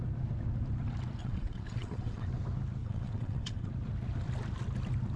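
Boat engine running steadily with a constant low hum over wind and water noise, and one brief sharp click about three and a half seconds in.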